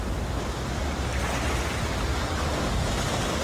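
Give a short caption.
Small waves breaking and washing up over a sandy beach, a continuous surf hiss that swells and fades several times as each wave rolls in.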